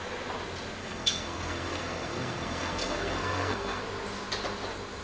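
Wonton noodles being slurped and eaten from a bowl with chopsticks, over a steady background hum, with two short sharp clicks, one about a second in and one near the end.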